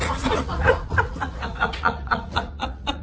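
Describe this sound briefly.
People laughing under their breath, snickering and chuckling in short, quick pulses.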